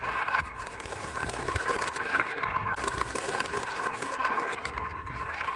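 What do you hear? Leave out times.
Many glass marbles rolling and rattling through grooves carved in wooden boards, a continuous clattering full of small clicks as they knock against the wood and each other.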